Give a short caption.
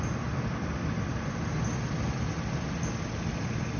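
Steady outdoor ambience.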